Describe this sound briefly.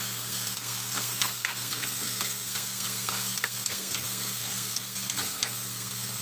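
Pork pieces sizzling as they fry in a wok, with a spatula scraping and knocking against the pan as they are stirred.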